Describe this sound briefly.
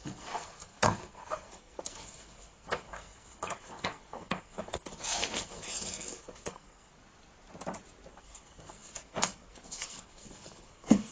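Paper handling on a desk: booklet pages flipping and rustling.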